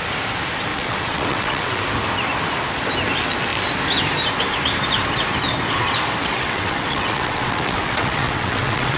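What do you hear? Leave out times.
Steady rain falling during a thunderstorm, with occasional sharp ticks of drops.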